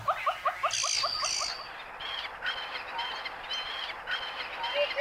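Bush ambience: a rapid run of short, evenly repeated call notes, about five a second, fading out within the first two seconds, then scattered faint high chirps.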